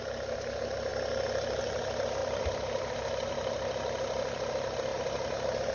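3D-printed magnet rotor of a Hall-sensor pulse motor spinning on its shaft bearings, a steady mid-pitched whirring hum. The rotor is running true, without wobble.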